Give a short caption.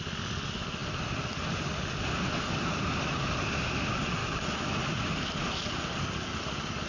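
Dirt bike engine heard from the rider's own bike, running under throttle over a rough trail and rising and falling in pitch as the throttle opens and closes.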